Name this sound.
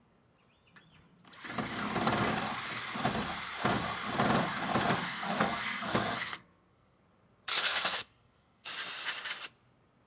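electric drill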